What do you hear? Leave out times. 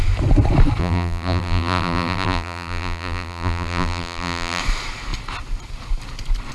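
Wind on a body-worn camera's microphone and shallow surf washing over sand.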